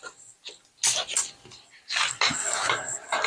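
Light clicks, knocks and rustling from an LC-1 ALICE pack frame, its nylon straps and buckles, as it is picked up and handled. The sharpest knock comes right at the start, then scattered faint clicks.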